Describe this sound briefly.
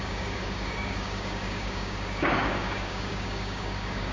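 Steady low mechanical hum at a fuel pump.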